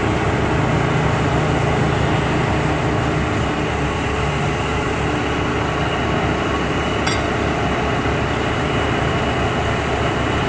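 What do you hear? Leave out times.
Heavy diesel construction machinery running steadily, with a few brief clinks.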